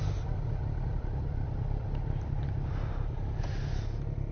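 Motorcycle engines idling: a steady low rumble.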